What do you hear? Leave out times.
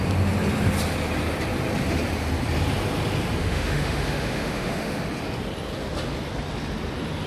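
Road traffic with heavy lorries and cars passing.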